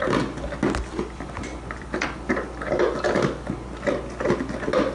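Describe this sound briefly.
Dog eating dry kibble from a metal bowl: many irregular crunches and chewing sounds.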